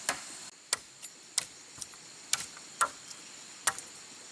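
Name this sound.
hand tool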